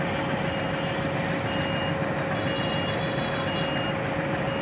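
Diesel locomotive running steadily as it moves slowly along the track: a constant engine drone with a steady whine. Short high-pitched beeps repeat roughly once a second over it, like a vehicle's reversing alarm.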